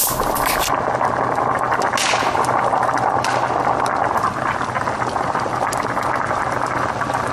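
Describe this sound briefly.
Stew bubbling in a pot, a dense steady bubbling with scattered light crackles.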